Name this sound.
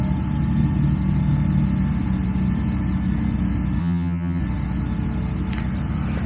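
vehicle engine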